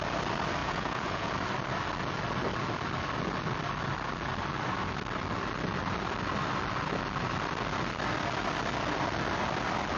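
Steady road noise inside a car cabin at highway speed: tyre and wind hiss with engine hum, mixed with a tractor-trailer running close in the next lane.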